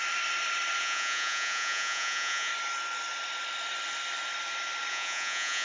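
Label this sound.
heat gun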